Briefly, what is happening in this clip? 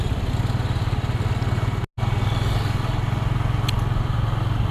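Motorcycle engine running at a steady cruising speed while riding, with wind and road noise.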